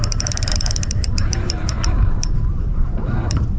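Fishing reel clicking while a hooked fish is fought on a bent rod: a quick run of clicks about half a second to half a second in, then slower, spaced clicks, over a low wind rumble.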